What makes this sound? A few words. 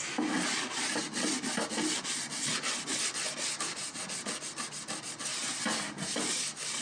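track cleaning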